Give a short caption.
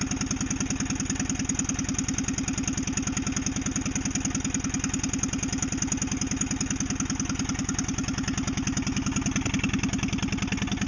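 The Wisconsin TF air-cooled engine of a 1954 Lincoln Weldanpower welder runs at a steady speed in freezing weather, soon after a cold start. Its rapid, even exhaust beat carries throughout.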